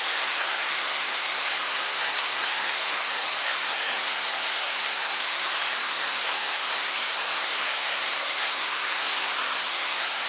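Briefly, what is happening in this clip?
Rain falling steadily: a dense, even hiss with no change in strength and no separate louder events.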